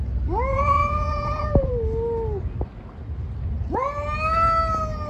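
Street cat yowling at another cat in a fighting standoff: two long, drawn-out caterwauls, each rising at the start and sagging in pitch at the end. A brief sharp click sounds during the first.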